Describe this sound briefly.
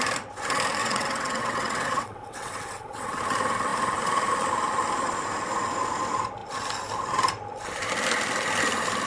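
Turning tool cutting into a wooden blank spinning on a lathe: a continuous scraping, hissing cut, broken by many brief gaps as the tool comes off the wood.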